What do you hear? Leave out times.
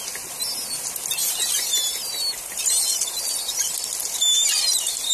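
A crowd of gulls squabbling over food: many short, high squealing calls, with wings flapping and clicks from the pebbles under them.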